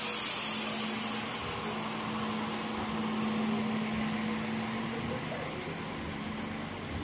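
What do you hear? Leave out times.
SA135 diesel railcar standing at the platform with its engine idling, a steady hum.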